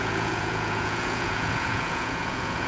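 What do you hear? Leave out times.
Heavy diesel engines running. First comes the Hyundai Robex 1300W wheeled excavator's engine as it loads sand into a dump truck.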